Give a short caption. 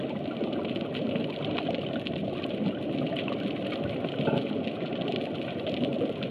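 Underwater ambience as picked up by a camera in its waterproof housing: a steady, dense rushing hiss with many scattered sharp clicks and crackles.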